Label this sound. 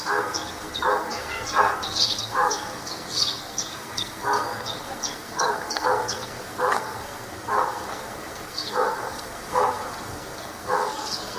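dog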